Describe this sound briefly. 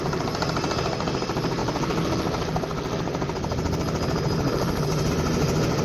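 Robinson R44 helicopter hovering close to the ground: its two-blade main rotor makes a rapid, even chop over the steady running of its piston engine, at a constant loud level.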